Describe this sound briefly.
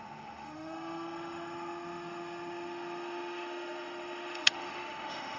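Mariner 40 HP two-cylinder, twin-carburettor outboard motor running at high speed as the jon boat planes past.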